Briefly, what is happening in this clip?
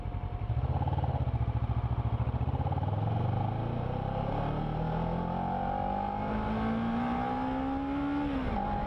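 Kawasaki Ninja 650R's parallel-twin engine heard from the rider's seat while riding.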